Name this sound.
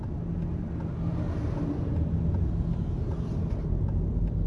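car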